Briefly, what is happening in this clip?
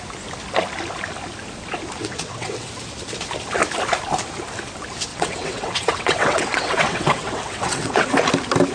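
Two puppies splashing and paddling through pond water.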